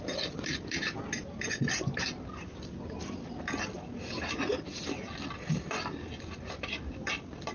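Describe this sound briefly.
Metal fork clinking and scraping against a ceramic plate as the last noodles are scooped up: an irregular run of sharp clicks and short scrapes.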